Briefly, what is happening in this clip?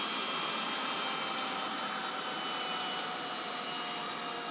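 Bosch BKS4043 rechargeable handheld vacuum running steadily while sucking up drilling dust. Its motor whine drifts slightly lower in pitch.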